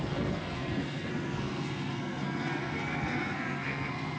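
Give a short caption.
Metra commuter train of stainless-steel bilevel gallery cars rolling past at close range as it pulls out.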